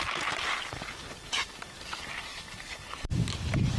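A few light taps and rustles in the first half second, then steady quiet outdoor background noise, broken by a brief cut to silence near the end.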